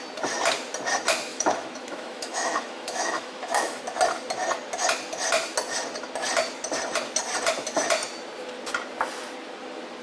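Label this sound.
metal file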